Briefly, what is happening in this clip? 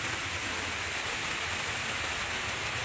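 Small waterfall pouring into a rock pool close by: a loud, steady rush of falling and churning water.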